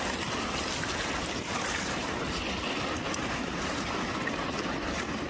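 Steady rush of river water through whitewater rapids, with wind buffeting the microphone.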